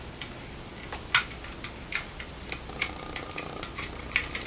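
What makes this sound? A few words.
plastic toy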